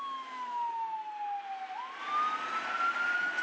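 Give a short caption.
Oshkosh Striker airport crash-rescue fire truck responding with its siren wailing.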